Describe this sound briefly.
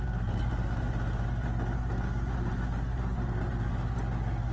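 Small Komatsu crawler bulldozer's diesel engine running steadily while it pushes soil and rock.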